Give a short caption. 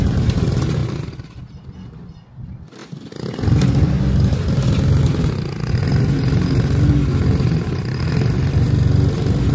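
Honda gas walk-behind lawn mower running steadily while cutting through tall, thick grass.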